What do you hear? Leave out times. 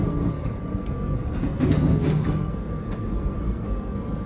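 SEPTA electric commuter train running along the track, heard from the cab: a steady rumble of wheels on rail under a thin steady high hum.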